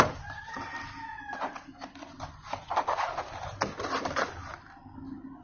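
A sharp knock, then a rooster crowing once in the background for about a second. After that come rustling and clicking as cardboard snack boxes are handled and opened.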